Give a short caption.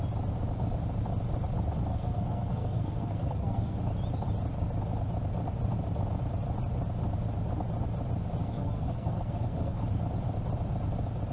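Small outboard motor on a jon boat idling steadily, a low even hum that does not change.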